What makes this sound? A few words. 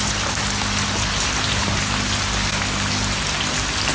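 ambient noise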